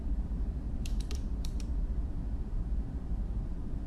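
Steady low hum from the recording setup, with a quick run of about four sharp computer mouse clicks about a second in.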